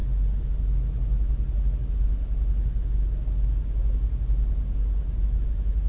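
A steady, loud low hum, with no other clear sound.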